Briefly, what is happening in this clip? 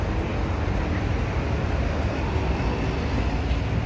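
Road traffic on a busy city street: a steady rumble of passing cars.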